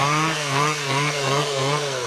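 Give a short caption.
Stihl HS 60 two-stroke hedge trimmer cutting a hedge, its engine revving up and down over and over.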